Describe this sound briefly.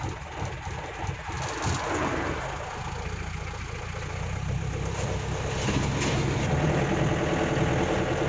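Mahindra Major Jeep's diesel engine running under way, heard from inside the open-sided cab with road noise.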